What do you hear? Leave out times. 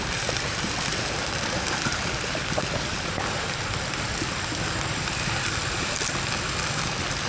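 Shrimp sizzling on a stone slab heated over a wood fire: a steady, rain-like hiss with a few sharp crackles.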